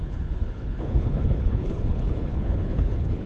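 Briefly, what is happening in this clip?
Motor scooter riding along a concrete road.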